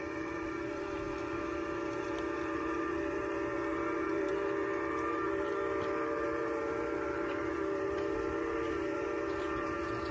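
Steam-locomotive chime whistle sound: a chord of several steady tones held without a break, swelling slightly about halfway through.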